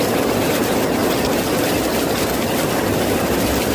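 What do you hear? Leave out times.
Steady rain, a dense even hiss.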